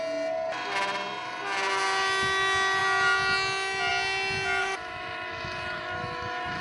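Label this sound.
ship horn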